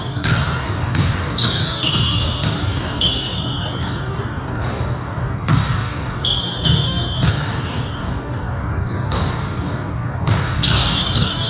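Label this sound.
basketball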